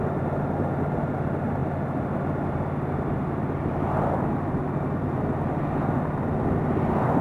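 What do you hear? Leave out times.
Yamaha Venture motorcycle's V4 engine running steadily at cruising speed through its stock mufflers, with wind and road noise.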